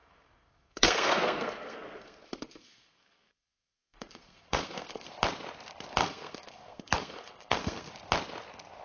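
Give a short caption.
Rapid bursts of gunfire, many sharp cracks in quick runs.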